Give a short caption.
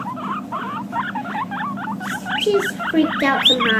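Guinea pigs squeaking in a rapid run of short, quick calls.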